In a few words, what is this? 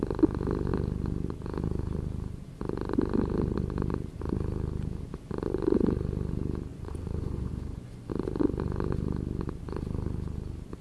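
cat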